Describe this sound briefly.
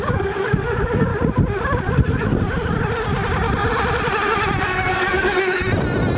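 3.5 cc Novarossi nitro engine of a radio-controlled Hydromarine Supersport 21 racing boat running flat out with a high, steady whine. It grows louder as the boat passes close.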